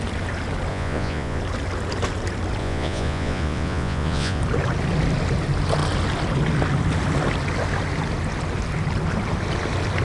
recording with 2 x neumann km184, AB, stereo on 2008.01.12, 01:00 in the morning, low wind, silence
Lapmežciema pagasts, Latvia